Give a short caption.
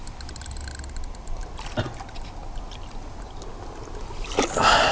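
Low wind rumble on the microphone with a few light clicks.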